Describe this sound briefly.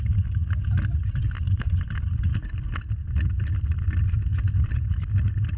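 Pedal go-kart rolling fast over the track surface: a steady rumble with rattling from the kart, and wind buffeting the kart-mounted microphone.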